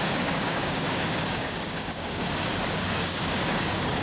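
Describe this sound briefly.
Freight cars rolling past close by, steel wheels rumbling and clattering on the rail.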